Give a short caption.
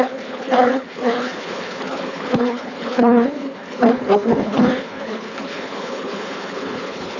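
Honeybees buzzing over an opened hive: a steady drone of the colony, with single bees flying close past the microphone again and again, their buzz rising and falling in pitch as they pass.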